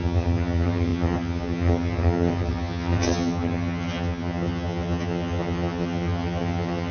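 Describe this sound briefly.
Steady, loud low drone of running refrigeration machinery, with a hum of a few steady tones. Scattered light clicks and rattles come from wire leads and connectors being handled at the fan motor.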